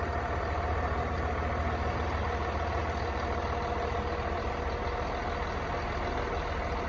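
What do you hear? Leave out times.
A Class 170 diesel multiple unit's underfloor Cummins diesel engine idling steadily.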